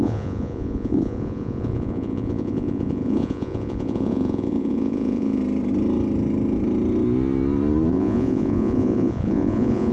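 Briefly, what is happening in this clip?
A 1990 Suzuki RM125's single-cylinder two-stroke engine being ridden. Its pitch climbs and drops again and again with the throttle.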